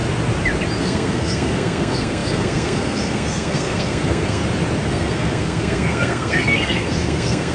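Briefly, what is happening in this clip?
Steady rushing of a waterfall.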